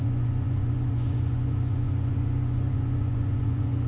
Soundscapes > Urban
A recording of the harmonies produced by machinery in the bottom level of a parking garage. Also contains some drips in the background. Equipment: Pair Clippy Omni mics Zoom F3 Field Recorder